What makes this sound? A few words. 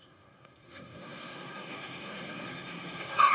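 pickup truck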